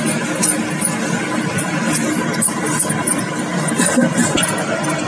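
Yellow plastic hinged modak mould handled in the fingers while being greased, its halves giving a few light plastic clicks midway and a small cluster of knocks near the end, over a steady low background noise.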